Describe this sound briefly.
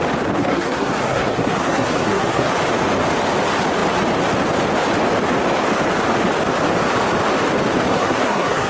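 Steady rushing noise of a heavy vehicle running, with wind buffeting the microphone.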